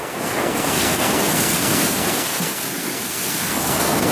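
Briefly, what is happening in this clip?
Small surf waves breaking and washing up a sandy beach.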